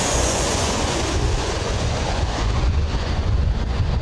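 Jet airliner passing low overhead on landing approach: a steady engine roar with a heavy low rumble and a high whine that falls in pitch over the first second or so, with wind on the microphone.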